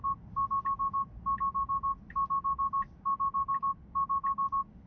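Tesla Model 3's take-over-immediately alarm: rapid groups of five short beeps at one pitch, a group about every second, stopping a little before five seconds in. It sounds because Full Self-Driving is disengaging with its front camera blinded by direct sunlight.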